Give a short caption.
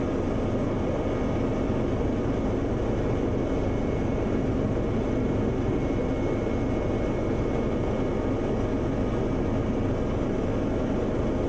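Steady cabin noise of a helicopter in flight, heard from inside the cabin: a constant engine and rotor drone with a faint, thin high whine running through it.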